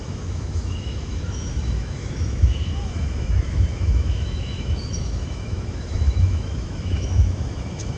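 Outdoor ambience: a gusting low rumble of wind on the microphone, with faint short chirps of distant birds scattered throughout.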